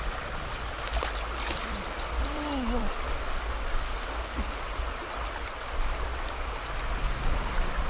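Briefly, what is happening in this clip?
River water flowing steadily.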